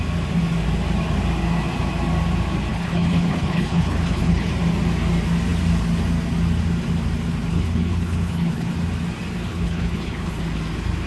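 A steady low engine hum, muffled, heard from indoors through a closed glass storm door.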